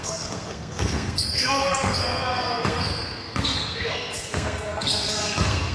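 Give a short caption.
A basketball bouncing on a hardwood court in a large indoor hall.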